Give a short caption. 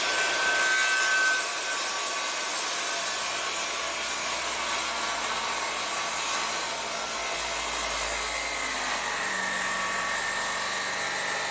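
10 1/4-inch Makita circular saw running steadily under load as it is pushed slowly through an 8x14 timber along the tenon shoulder line, blade cutting wood with a continuous motor whine. This is the first, finished shoulder cut, taken to half the timber's depth.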